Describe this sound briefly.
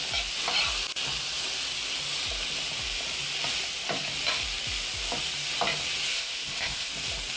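Sliced bell peppers and onions sizzling in a hot frying pan with a steady hiss. A slotted spatula stirs them, with irregular scrapes and knocks against the pan.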